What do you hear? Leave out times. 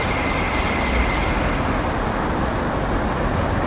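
LMS Black 5 steam locomotive approaching slowly with its support coach: a steady low rumble.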